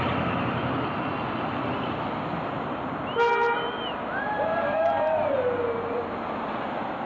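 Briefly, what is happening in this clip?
Steady city traffic passing close by.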